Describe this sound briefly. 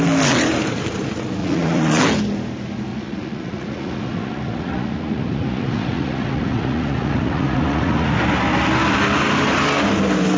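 Supermodified race cars running laps on an oval, their V8 engines giving a steady, loud drone. Cars pass close by several times, each pass a quick rise and fall in pitch.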